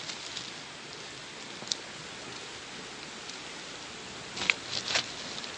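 Footsteps and stones shifting on loose river pebbles: a single sharp click about two seconds in, then three stony crunches close together near the end, over a steady background hiss.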